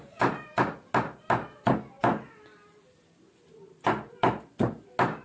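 Cleaver chopping raw meat on a wooden chopping block, mincing it with steady strokes about three a second, each with a short ringing note. About two and a half seconds in, the chopping pauses for under two seconds, then resumes.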